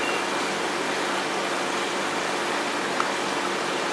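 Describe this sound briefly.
Steady rush of running water in a shallow platypus pool.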